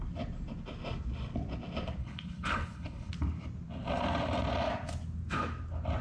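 Bench chisel paring wood by hand from a dovetail: a series of short scraping cuts, with a longer one about two-thirds in.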